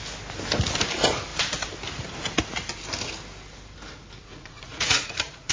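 A rapid, irregular run of sharp clicks and clatters, like small hard objects being handled, thinning out in the middle, with a few louder clicks near the end.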